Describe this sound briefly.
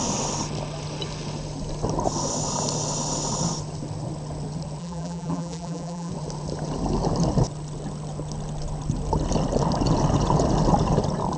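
Scuba diver breathing through a regulator underwater, heard over about four breaths: a hiss on each inhalation and a burst of bubbling on each exhalation.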